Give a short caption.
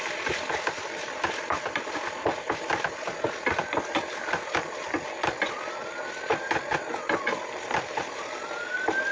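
Chicken and red onion sizzling in a frying pan on a gas hob while being stirred with a wooden spatula, with small scraping clicks throughout.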